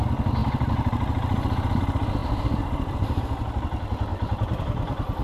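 Motorcycle engine running under way, heard from the bike being ridden, with a fast, even exhaust beat.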